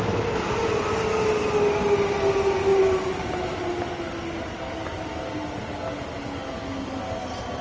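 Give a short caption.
Seibu 20000 series electric train slowing down, the whine of its Hitachi 3-level IGBT-VVVF inverter and traction motors falling steadily in pitch over the rumble of the wheels.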